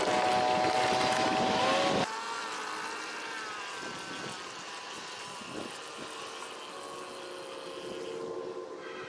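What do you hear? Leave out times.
Small 3-horsepower Evinrude outboard motor running.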